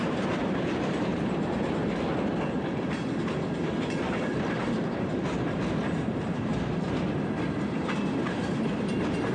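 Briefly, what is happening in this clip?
Freight cars of a local freight train rolling past, wheels clattering over the rail joints. The rumble eases off as the last car moves away.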